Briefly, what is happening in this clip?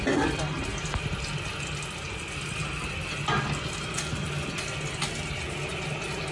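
Bread topped with bacon and cheese sizzling in a frying pan, a steady hiss, with a few sharp knocks of the pan or a utensil.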